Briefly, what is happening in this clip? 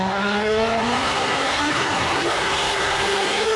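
Honda CBR1000RR inline-four engine with its stock exhaust, revving up under load on a rolling-road dyno.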